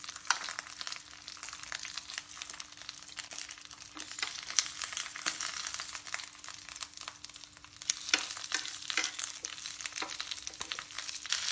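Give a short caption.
Banana-leaf-wrapped pearl spot fish sizzling in oil in a frying pan, with sharp clicks and scrapes from a wooden spatula as the parcels are turned.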